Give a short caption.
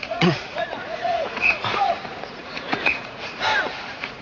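Several men give short shouts and calls while climbing an obstacle course, mixed with scattered thumps and knocks of boots and hands on the wooden and metal obstacles.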